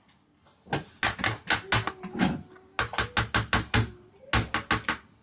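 Metal luncheon meat tin knocked again and again on a plastic cutting board: quick runs of sharp knocks, several a second, in three bursts.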